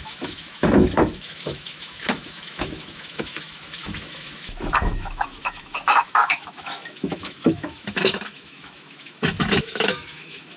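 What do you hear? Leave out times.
Cooking sounds.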